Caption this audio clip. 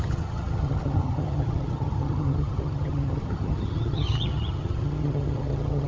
Soundscapes > Nature
Great horn owls and barn owl 08/15/2022
Great horn owls and barn owl
field-recordings, nature